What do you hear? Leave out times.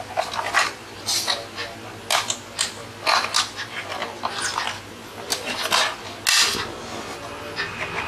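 Clicks, knocks and rattles of an aluminium-framed plywood travel box being handled and opened: its hinged door of aluminium bars and metal fittings clattering.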